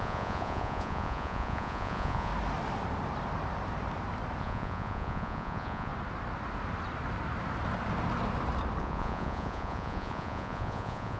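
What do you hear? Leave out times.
Road traffic passing along a busy city street: cars going by in overlapping swells of tyre and engine noise.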